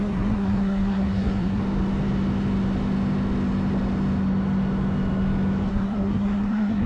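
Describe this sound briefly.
An engine running steadily.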